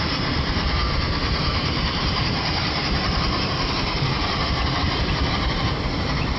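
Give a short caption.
Model train running on the layout's track, heard from a camera riding on board: a steady rattle and clicking of the wheels over the rails and points.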